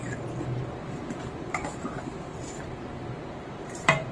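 Steel ladle stirring thick lentil-and-brinjal gotsu in a stainless steel pot, with a few light clinks of the ladle against the pot, the sharpest near the end.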